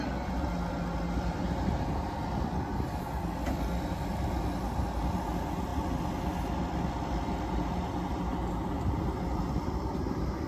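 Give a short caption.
Diesel engines of heavy tow trucks running steadily, with a few brief clinks.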